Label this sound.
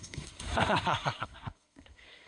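dog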